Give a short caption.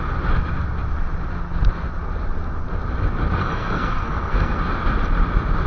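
Strong wind buffeting the microphone over a fishing boat's engine running steadily, with rough sea washing along the hull.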